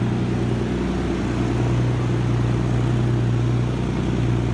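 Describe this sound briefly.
Volvo F10 truck's diesel engine running hard under full load as it drags a truck-pulling sled, a loud, steady drone whose pitch shifts a little as it goes.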